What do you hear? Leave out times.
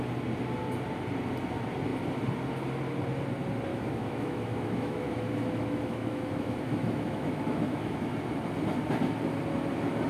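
DC traction motors of a 205-series electric train (motor car MoHa 205-52) whining as the train accelerates, the pitch rising steadily, over the running rumble of wheels on rail, heard inside the passenger car.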